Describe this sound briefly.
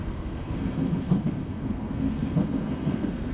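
Train running along the track, its wheels clattering over rail joints under a steady high whine.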